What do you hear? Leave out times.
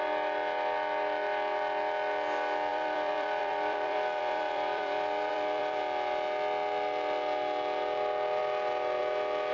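Norfolk Southern diesel locomotive's air horn sounding a steady multi-note chord without a break, loud and unvarying: the horn that kept blaring for about three hours.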